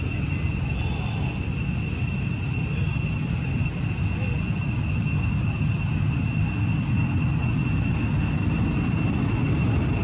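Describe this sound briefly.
Steady outdoor background noise: a low rumble with a constant high-pitched whine held on one pitch above it, unchanging throughout.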